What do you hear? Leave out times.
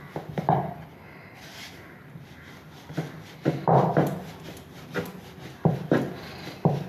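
Wooden rolling pin rolling out thin thepla dough on a round wooden board: a series of irregular wooden knocks and clacks.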